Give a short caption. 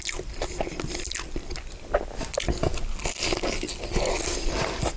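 Close-miked biting and chewing of Domino's pan-crust pizza: crunchy bites into the crust and a steady run of small chewing clicks.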